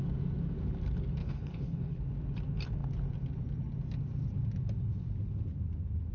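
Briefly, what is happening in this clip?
A 2001 Ford Mustang heard from inside the cabin while driving: a steady low engine and road rumble.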